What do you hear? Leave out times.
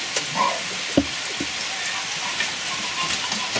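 A steady rain-like hiss with scattered small clicks and a couple of faint short squeaks.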